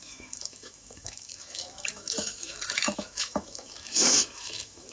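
Close-miked eating by hand: scattered small wet clicks and smacks of rice and curry being mixed and chewed. About four seconds in comes one short, loud, hissing burst of breath-like noise.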